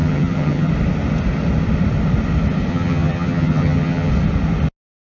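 Strong wind buffeting the microphone: a steady low rumble that cuts off abruptly about four and a half seconds in.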